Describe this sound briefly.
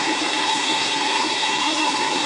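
Film projector running: a steady mechanical whir with a constant whine that does not change.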